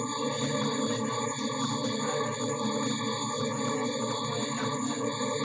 tondatei.de: lautsprechertest testton
test, alarm, testfrequenz, funktionstest, funkhaus deutschlandfunk